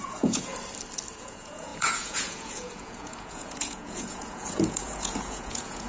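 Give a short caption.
Small metal parts of a disassembled Marksman air pistol being handled with pliers and gloved fingers: irregular clicks and knocks of the piston rod.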